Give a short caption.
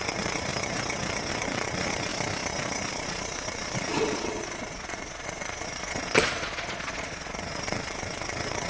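A small ball set circling in a shallow metal bowl, giving a continuous rattling rumble while the bowl rings steadily in high tones.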